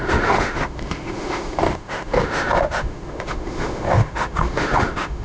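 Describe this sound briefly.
Scissors cutting through cardboard: a run of irregular crunchy snips and scrapes, with the cardboard rustling as it is handled.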